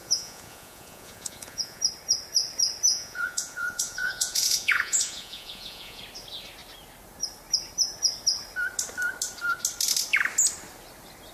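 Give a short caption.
A nightingale singing.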